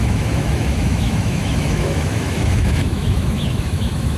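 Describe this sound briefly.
Steady low outdoor rumble with a few faint, short bird chirps now and then.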